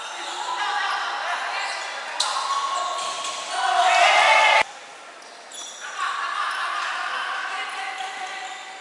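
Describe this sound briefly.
Live indoor basketball game: the ball bouncing on the court with sharp knocks, and players and spectators calling out indistinctly, echoing in a large gym hall.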